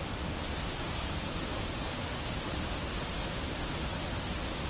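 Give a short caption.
Waterfall pouring steadily over rocks: a loud, even rush of white water with no breaks.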